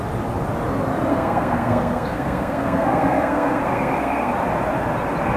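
Air Tractor AT-500 series crop duster making a low pass over a field, its engine and propeller a steady drone.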